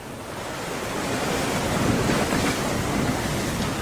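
Sea waves rushing around a small sailboat under sail, with wind buffeting the microphone; the rush of water swells over the first couple of seconds and then holds steady.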